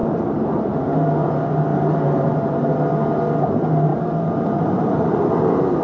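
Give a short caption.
Steady in-cabin hum of a car creeping in slow stop-and-go traffic, engine and road noise heard inside the car, with no sudden events.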